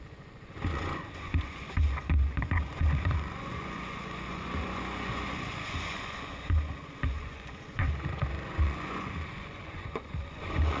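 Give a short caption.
Honda three-wheeler's engine running while ridden, its pitch rising and falling again and again as the throttle is opened and closed, with many short low thumps mixed in.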